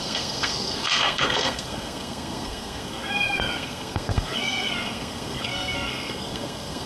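A few sharp knocks about half a second in, then a cat meowing three times in short rising-and-falling cries.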